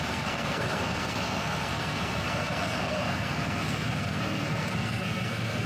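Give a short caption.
IC CE-series school bus engine idling at the stop.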